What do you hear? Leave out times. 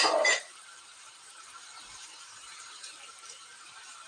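Kitchen clatter: a few separate clinks and knocks of utensils and dishes.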